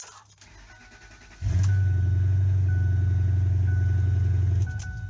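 Keys jangling in the ignition of a 2008 Ford F-250, then about one and a half seconds in its 5.4 L V8 engine comes on loud and runs steadily for about three seconds before it is switched off and dies away. A faint high beep sounds on and off.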